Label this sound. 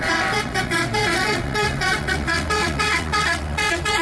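truck horn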